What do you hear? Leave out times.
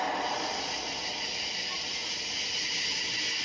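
Fireworks going off.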